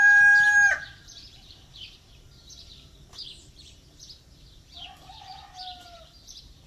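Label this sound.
rooster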